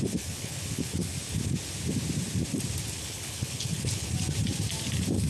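Wind buffeting the microphone outdoors: an irregular low rumble in uneven gusts.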